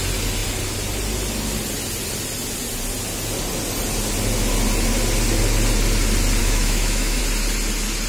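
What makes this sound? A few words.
rain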